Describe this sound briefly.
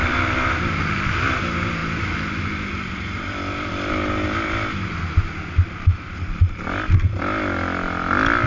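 Motocross dirt bike engine heard up close on board, revving up and falling back again and again as it races around a dirt track, with a steady rush of wind and frequent sharp knocks.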